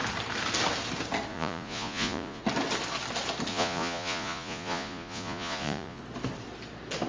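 Sealed baseball card packs being handled and stacked: a continuous crinkling of the wrappers with light knocks and clicks of the packs on the table.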